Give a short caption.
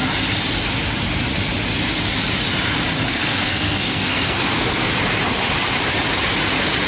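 Steady hiss of water spraying during a rug wash.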